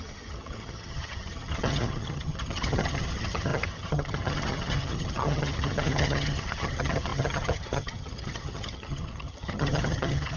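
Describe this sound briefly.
Devinci Spartan carbon mountain bike ridden fast down a dirt and gravel trail: wind rushing over the microphone, tyres rolling over dirt and loose stones, and frequent knocks and rattles from the bike over bumps.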